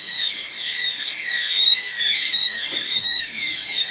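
A crowd of young quail chirping continuously, many short high peeps overlapping.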